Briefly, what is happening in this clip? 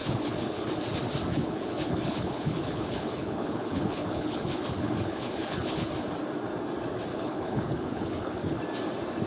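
Tinsel wand toy being swished and batted by a kitten: crackly rustling and light clicks over a steady low rumbling noise.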